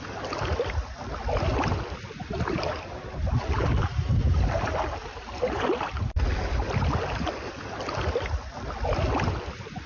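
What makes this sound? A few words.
wading footsteps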